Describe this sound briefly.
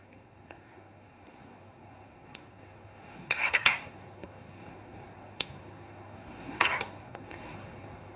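Metal spoon clinking and scraping against a non-stick frying pan and fluted tartlet tins as chunky apple compote is scooped out and spread into the pastry shells.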